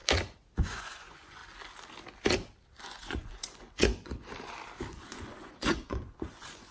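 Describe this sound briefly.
Hands squishing and kneading fluffy slime mixed with soft clay and beads, giving sticky crackles and sharp pops.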